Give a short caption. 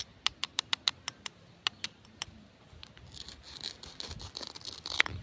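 Plastic toy knife, toy food pieces and a plastic cutting board clicking and tapping in quick runs of sharp clicks.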